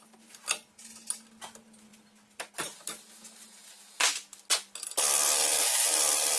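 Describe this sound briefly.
Wrenches and metal parts clicking, clinking and scraping while the tie-rod end, ball joint and strut bolts come off a front steering knuckle.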